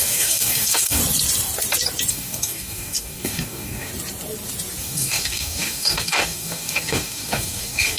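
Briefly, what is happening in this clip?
Washing at a kitchen sink: splashing water in uneven spurts, with a few sharp knocks and clinks.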